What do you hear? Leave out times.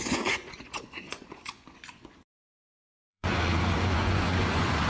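A few sharp clicks and knocks of utensils at a soup bowl.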